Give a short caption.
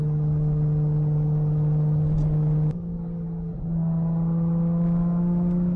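Nissan R33 GT-R's RB26 twin-turbo straight-six running through a Tomei titanium exhaust while the car is driven, holding a steady drone with a few steps in pitch.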